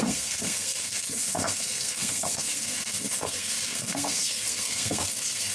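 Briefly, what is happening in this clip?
Kitchen tap running into a stainless-steel sink as carrots are rinsed by hand under it, with frequent knocks of carrots set down on the steel.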